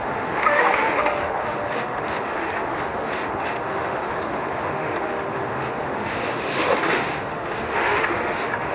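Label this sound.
bicycle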